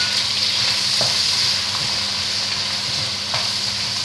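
Pork ribs and sliced onions frying in oil in a kazan, a steady sizzle, stirred with a silicone spatula that scrapes faintly now and then.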